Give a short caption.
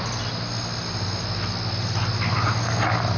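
Siberian huskies play-fighting.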